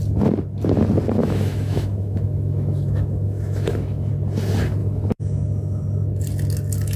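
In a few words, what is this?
handling noise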